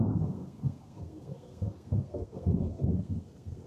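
Thunder rumbling just after a lightning flash: loudest right at the start, then rolling on in several low swells that ease off near the end.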